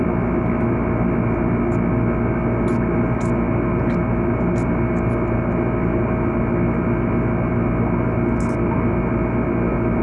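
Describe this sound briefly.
A steady hum made of several held tones, with faint small clicks now and then.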